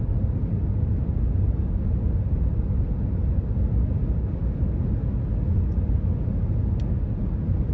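Steady low rumble of road and engine noise inside a car cabin while driving at highway speed.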